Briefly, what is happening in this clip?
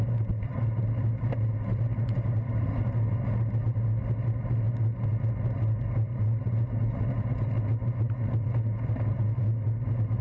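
Loud, steady, muffled low rumble of a bicycle rolling over a rain-wet road, picked up by a handlebar-mounted GoPro Hero 2.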